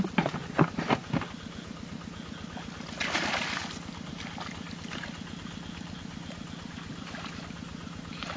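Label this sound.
mud splashing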